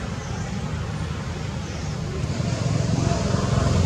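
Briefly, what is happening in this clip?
Road traffic.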